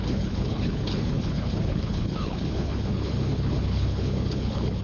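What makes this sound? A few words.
aircraft engine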